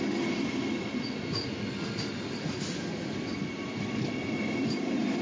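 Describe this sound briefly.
Cheran Express passenger train running along the line: a steady rumble with irregular sharp clicks and a faint steady high tone.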